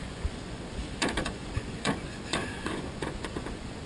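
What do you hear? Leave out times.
About five sharp, irregularly spaced clicks and knocks as a striped bass is handled and freed from a landing net in an aluminum boat.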